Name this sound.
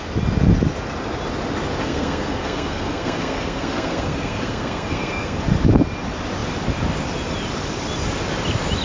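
outdoor ambience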